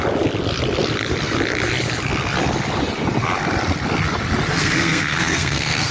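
Motocross bikes racing on the track: a steady blend of engine noise with no single machine standing out.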